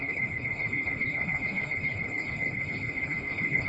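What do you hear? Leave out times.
A continuous high, fast-pulsing insect trill, typical of crickets.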